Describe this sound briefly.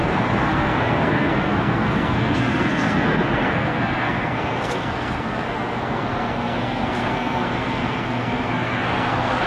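Boeing 737-800 jet engines, its CFM56 turbofans, on landing.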